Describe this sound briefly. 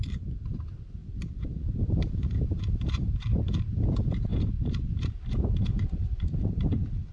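Wrench and socket ratchet tightening a cable nut onto a terminal stud of a boat battery switch: many sharp metallic clicks.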